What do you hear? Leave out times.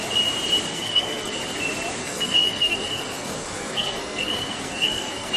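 Wildlife ambience: a continuous high-pitched trill that wavers slightly in pitch.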